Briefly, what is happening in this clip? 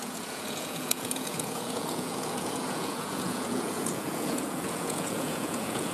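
An OO-gauge model steam locomotive and its wagons running on sectional track: the motor whirs and the wheels rattle over the rails.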